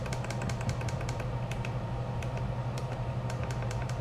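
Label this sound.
transmitter buttons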